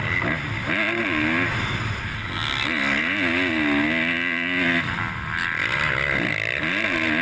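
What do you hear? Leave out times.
Motocross bike engine heard from the rider's helmet camera, revving up and dropping back again and again as it is ridden hard around the track.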